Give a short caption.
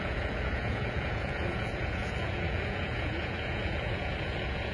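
Steady rumble of idling vehicle engines, even and unbroken, with no siren or voices standing out.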